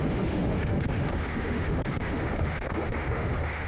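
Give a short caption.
A boat's motor running steadily with the boat under way, with wind buffeting the microphone.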